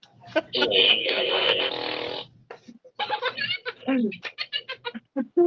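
A man laughing in quick, repeated bursts through the second half, after about two seconds of dense rustling noise.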